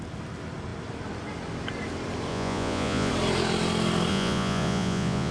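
A motor vehicle's engine running, growing louder over the first three seconds and then holding steady.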